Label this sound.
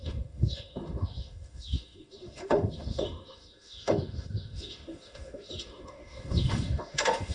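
water pump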